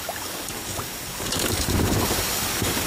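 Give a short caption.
A small fish swung out of the water onto a bass boat's carpeted deck.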